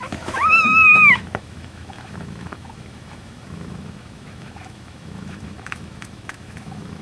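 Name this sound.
kitten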